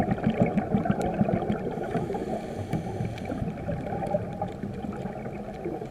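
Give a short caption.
Muffled underwater sound heard through a camera's waterproof housing: a dense, low crackle and swish of moving water that slowly swells and fades.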